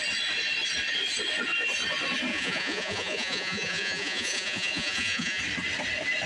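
Freight train of tank cars rolling past close by, the steady noise of steel wheels on the rails with a high-pitched squeal from the wheels.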